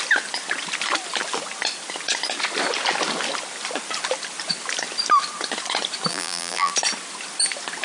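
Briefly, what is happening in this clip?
A group of coots calling.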